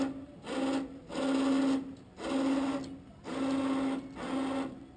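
Electric power winch motor lowering a trike's wing and mast, run by remote in short bursts of under a second, about six times, before stopping near the end.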